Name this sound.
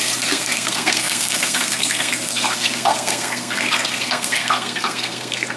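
frying oil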